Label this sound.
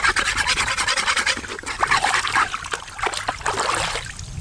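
water splashing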